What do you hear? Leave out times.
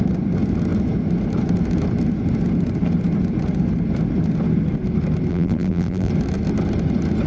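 Steady, loud cabin noise of a Boeing 737-700 with CFM56-5B engines touching down and rolling out on the runway, with spoilers raised.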